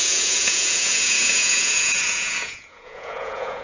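Long draw on a Mutation MT-RTA rebuildable tank atomizer fired on a box mod: a steady hiss of air and vapor through the firing coils for nearly three seconds that stops abruptly, followed by a softer, breathy exhale of the vapor.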